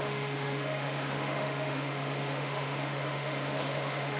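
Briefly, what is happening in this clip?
LeBlond tool and die maker's lathe running.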